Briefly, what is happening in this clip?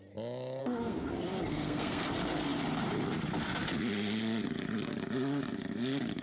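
Rally car engines on a gravel stage, heard over several separate passes: revving hard, the pitch climbing and dropping again and again through gear changes, with gravel spray and tyre noise. The sound changes abruptly a few times between passes.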